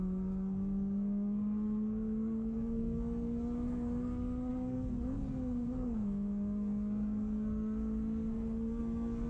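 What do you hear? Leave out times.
Honda S2000's inline-four engine running hard at track speed, heard from inside the cabin.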